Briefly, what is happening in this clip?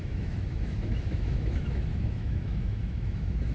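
Covered hopper grain cars of a freight train rolling past close by: a steady rumble of steel wheels on the rail.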